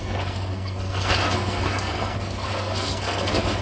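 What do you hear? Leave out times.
Komatsu 200 hydraulic excavator's diesel engine running steadily under continual crunching and cracking of wooden house debris being broken up and moved.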